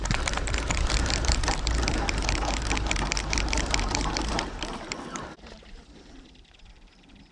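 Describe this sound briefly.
Rapid, dense clicking of a spinning fishing reel being reeled in, over a low rumble of wind on the microphone.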